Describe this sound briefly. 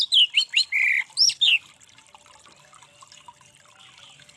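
Male orange-headed thrush (anis merah) singing.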